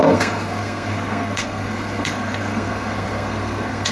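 Handling noise from metal kitchen tongs and a wooden stick: a short loud clatter at the start, then a few faint clicks, over a low steady hum.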